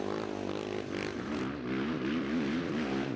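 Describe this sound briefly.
Dirt bike engine revving up and down as it is ridden hard, its pitch rising and falling with the throttle.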